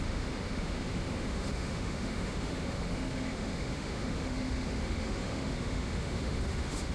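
Heavy rain on a city street with traffic running: a steady, even hiss of rain over the low rumble of passing vehicles, with a couple of faint clicks near the end.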